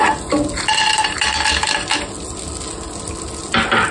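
Cashew nuts tipped into sizzling melted butter in a pan, clattering in as a quick cluster of clicks over about a second. A wooden spatula gives a short stir near the end.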